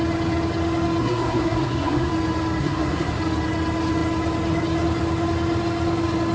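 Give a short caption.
IMT 533 tractor's three-cylinder diesel running steadily under load while driving a Panex AGM flail mulcher that is mulching grass. A steady high whine sits over the engine's drone, with no change in pace.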